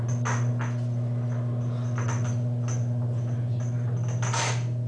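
A steady low hum comes on suddenly and keeps going, with light clicks and rustles scattered over it and a louder rustle near the end.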